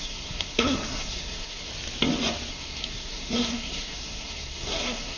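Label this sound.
stirring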